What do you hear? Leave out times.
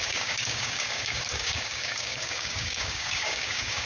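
Rain and small hail falling on a flat earthen roof, heard as a steady hiss with scattered sharp ticks of pellets striking close by. Gusts of wind rumble low on the microphone.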